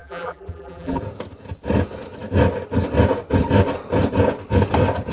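Electrical cable being pulled by hand through a drilled hole in a cupboard wall, rubbing and scraping against the hole's edge in a quick series of strokes, a few a second, from about two seconds in.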